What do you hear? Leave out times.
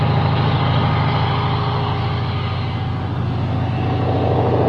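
PZL M-18 Dromader's nine-cylinder ASz-62IR radial engine and propeller on a low pass overhead.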